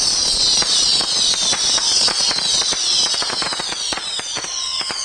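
Whistling fireworks: several high shrill whistles sliding slowly down in pitch together and fading toward the end, over a scattered crackle of small pops.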